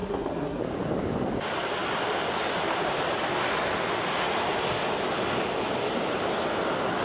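Ocean surf washing on a beach, with wind buffeting the microphone. About one and a half seconds in, the sound changes abruptly, losing its low rumble and turning brighter and hissier. Just before the end it drops off suddenly.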